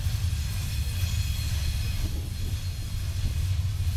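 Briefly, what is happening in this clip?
Freight cars of a mixed freight train rolling past at close range: a steady low rumble of wheels on rail, with steady high-pitched noise over it and a few faint knocks.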